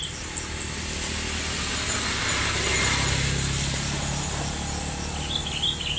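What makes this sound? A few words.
insects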